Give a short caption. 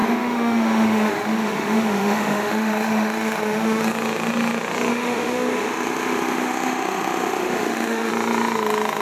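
Diesel pickup truck engine at full throttle, pulling a weight-transfer sled.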